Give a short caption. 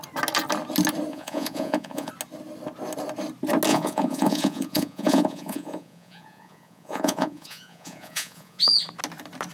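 Scattered metal clicks, clinks and knocks as a drill is set and adjusted in a metal bench drill stand with an Allen key and screwdriver, with a few denser, louder clusters of knocks.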